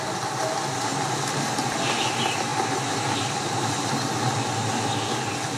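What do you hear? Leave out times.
Strong windstorm wind blowing steadily, with a constant whistling tone through it and two spells of short, high-pitched squeals.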